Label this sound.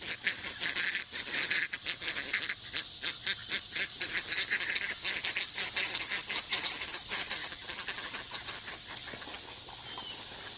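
duck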